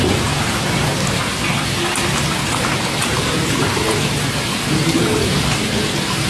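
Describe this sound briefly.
Steady background hiss with faint, low murmuring voices and a scattering of light clicks.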